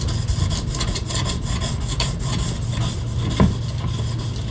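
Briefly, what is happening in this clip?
Yanagiba steel blade laid flat and stroked back and forth on a whetstone: a faint, rapid scraping and rubbing.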